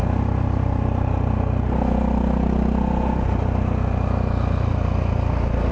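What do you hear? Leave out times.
Honda CB350RS's single-cylinder engine and exhaust heard from the rider's seat while riding.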